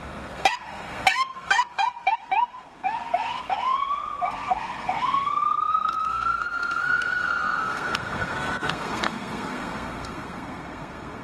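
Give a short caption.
Ambulance siren on an emergency run.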